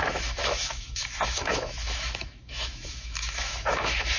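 Pages of a paperback coloring book being turned by hand, the paper rustling in several short brushes.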